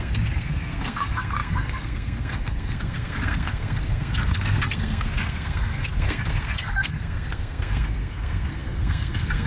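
Electric bumper car running across the rink floor: a steady low rumble with scattered knocks and clicks.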